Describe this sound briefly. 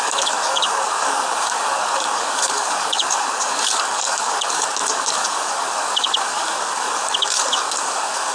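European greenfinches feeding at a window bird feeder: scattered sharp clicks and taps of beaks on seed and feeder.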